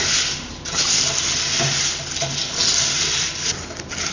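Cornflakes being stirred with a spoon into melted chocolate in a glass bowl, in uneven strokes with brief pauses.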